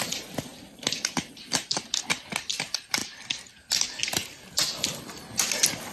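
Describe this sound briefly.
Roller-ski pole tips clicking sharply on asphalt with each pole plant of a skier skating on roller skis: an irregular run of clicks, a few much louder than the rest.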